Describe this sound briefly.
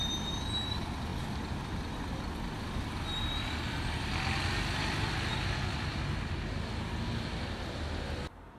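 Single-deck coach's engine running as it pulls away and drives off, a steady low rumble with road noise.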